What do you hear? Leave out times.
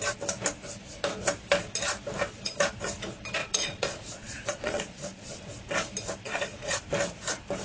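A spatula scraping and clattering against a metal kadai in quick repeated strokes as vermicelli is stirred and dry-roasted in ghee until golden brown.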